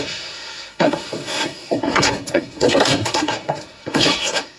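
Thin lauan plywood bunk panel being worked loose from its staples by hand: several short, irregular bursts of wood noise.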